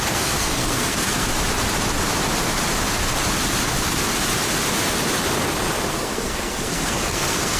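Pacific surf breaking and washing over a shore of smooth volcanic boulders and pebbles: a steady rushing wash that eases off about five and a half seconds in and swells again near the end.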